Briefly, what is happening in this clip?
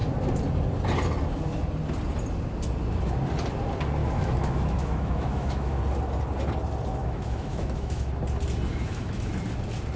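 Scania L94UA articulated bus's diesel engine idling while the bus stands still, a steady low rumble.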